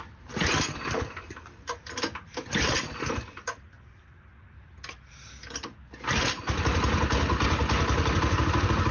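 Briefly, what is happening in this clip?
Predator 212 single-cylinder four-stroke engine on a Coleman mini bike being pull-started: a few rough pulls on the recoil starter.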